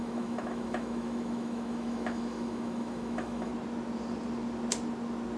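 A steady low hum and hiss, with a few light taps and clicks as a wooden-handled rubber stamp is pressed onto a sketchbook page; the sharpest click comes about four and a half seconds in.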